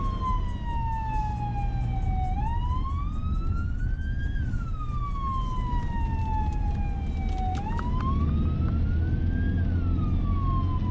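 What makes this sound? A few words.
siren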